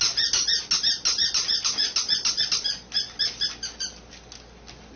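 Squeaky rubber toy alligator squeaking over and over, about five squeaks a second, as the basset hound chews on it; the squeaking stops about four seconds in.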